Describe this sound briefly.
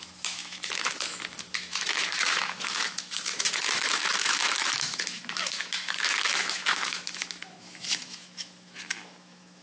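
Plastic instant onigiri pouch crinkling as it is sealed and shaken hard by hand to mix the dried rice with hot water. The crinkling comes in several long bursts separated by short pauses.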